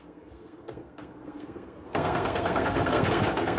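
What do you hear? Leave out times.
Pneumatic upholstery staple gun firing again and again, sharp clacks at uneven intervals as staples are driven through fabric into the frame.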